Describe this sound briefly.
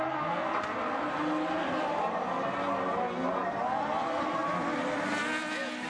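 Several autocross race cars' engines revving on a dirt track, their pitch repeatedly rising and falling as the drivers accelerate and shift through the corners.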